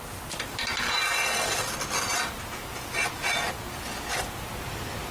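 Small steel and alloy bike parts and an Allen key handled against each other: a run of sharp metallic clicks, a longer clinking scrape about a second in, then a few single clinks.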